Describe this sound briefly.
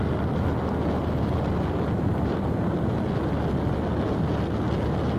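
Steady engine and road noise of a vehicle driving along without let-up, with a constant low drone beneath a broad rushing noise.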